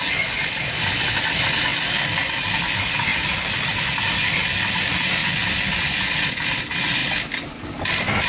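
Workshop machinery running with a steady mechanical noise, which breaks up into irregular clicks and knocks near the end.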